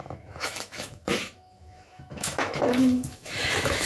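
A cardboard subscription box being opened by hand: light rustling, one sharp snap a little over a second in, then cardboard scraping and rustling as the lid comes off.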